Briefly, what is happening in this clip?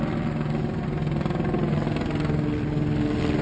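A motorboat engine running steadily at low speed, a low hum that drifts slightly in pitch, over wind and water noise.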